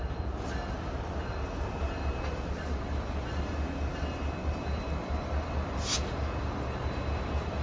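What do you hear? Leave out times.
Union Pacific SD70AH-T4 diesel locomotive approaching and passing at the head of a passenger train, its engine rumble growing steadily louder.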